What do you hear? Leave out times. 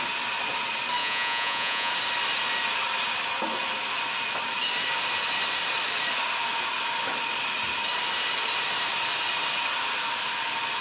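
Log band saw running steadily and cutting through a log as it is fed along the table: a steady hiss with a thin whine over it.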